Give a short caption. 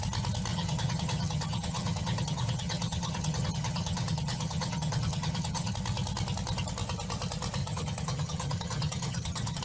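Rat rod pickup truck's engine idling with a steady, fast pulsing exhaust.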